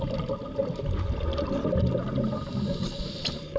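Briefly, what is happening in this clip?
Scuba regulator breathing heard underwater: a short hiss on each inhale and a low rumble of exhaled bubbles, repeating over several slow breaths.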